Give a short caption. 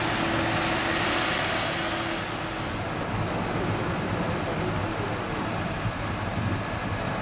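Cat telehandler's diesel engine running under load with a steady whine as it pushes and drives over corn silage.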